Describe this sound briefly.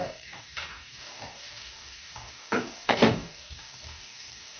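Kitchen faucet running steadily into a stainless steel sink while dishes are washed by hand, with several sharp clinks and knocks of dishes against the sink.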